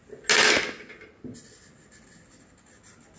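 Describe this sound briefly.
Marker pen drawing on paper: faint, repeated scratchy strokes.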